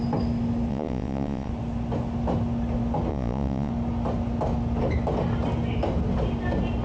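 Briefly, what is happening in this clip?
Jōmō Electric Railway car 723, a 1964-built former Keiō car, running on the line: wheels clicking over rail joints over a constant rumble.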